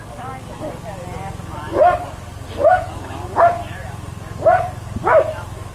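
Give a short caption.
Kelpie herding dog barking repeatedly in short sharp barks.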